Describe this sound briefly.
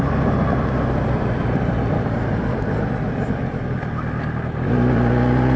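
Kawasaki Z1000 inline-four running through an aftermarket 4-into-1 exhaust with its baffle insert fitted, heard from the rider's seat on the move.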